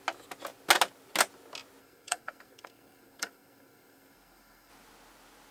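Clicks and knocks from hands handling a large plastic toy figure during an unboxing. The loudest is a quick cluster about half a second in, followed by a few scattered clicks, then it goes quiet for the rest of the time.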